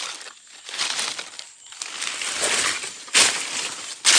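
Dry leaf litter rustling and crackling, then two loud crunches of footsteps on the dry leaves in the second half.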